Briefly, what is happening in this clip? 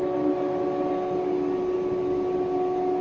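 Standing KuMoYa 145 and 381-series electric train cars humming steadily, several fixed tones from their running on-board equipment.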